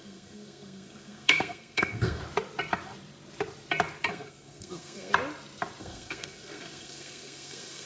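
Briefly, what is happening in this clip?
Garlic, onion, lemongrass and ginger frying in a pan, stirred with a wooden ladle.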